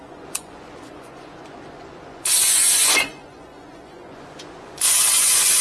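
Cordless electric ratchet running in two short bursts, the second longer, as it tightens the front brake caliper bolts during reassembly; the first burst ends with a falling whine as the motor stops.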